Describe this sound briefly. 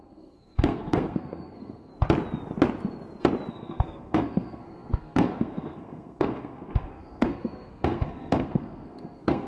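Aerial fireworks going off in quick succession.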